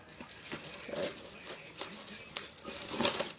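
Cardboard airsoft pistol box being handled and opened: rustling and scraping with scattered small clicks and knocks, busier in the second half.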